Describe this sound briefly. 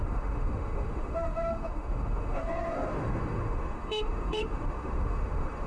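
Wind rushing over the microphone and a motorcycle running at riding speed, a steady low rumble throughout.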